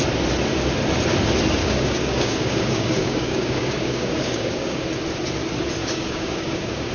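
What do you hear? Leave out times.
Inside a 71-619 tram car running along the track: a steady rumble and hum.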